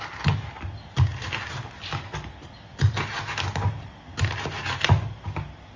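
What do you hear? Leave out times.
Knife cutting on a cutting board during vegetable prep: irregular taps and knocks, in scattered runs rather than a steady chopping rhythm, with small kitchen clatters between.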